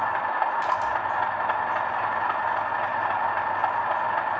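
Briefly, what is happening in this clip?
Sound-fitted OO model of a Class 37 diesel locomotive, its sound decoder playing the English Electric engine running at idle through the model's small speaker.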